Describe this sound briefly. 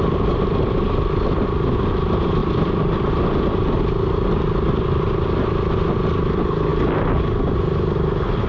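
Motorcycle engine and exhaust running at a fairly steady speed while being ridden, with road and wind noise underneath.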